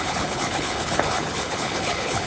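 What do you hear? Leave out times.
Pencil shading on drawing paper: faint, continuous scratching of hatching strokes laying down tone.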